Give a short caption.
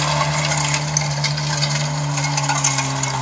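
1988 Suzuki Vitara's engine revving hard as the 4x4 spins donuts on loose gravel, with gravel hissing from the spinning tyres.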